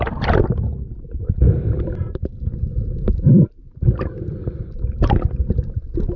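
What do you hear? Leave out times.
Water noise heard underwater.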